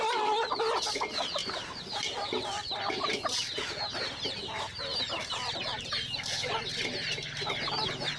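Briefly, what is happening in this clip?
A flock of chickens clucking and chirping, a dense, steady chatter of many birds at once.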